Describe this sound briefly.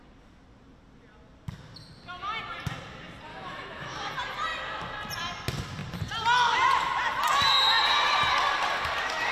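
Indoor volleyball play in a large, mostly empty arena: players shouting short calls to each other, with the ball being hit and bouncing on the court.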